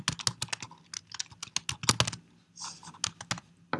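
Typing on a computer keyboard: a quick run of keystrokes for about two seconds, a short pause, then a few more keys.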